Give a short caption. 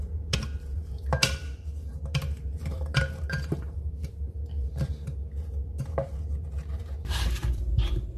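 Frozen strawberry pieces dropped by hand into a glass blender jar: scattered small taps and clunks against the glass.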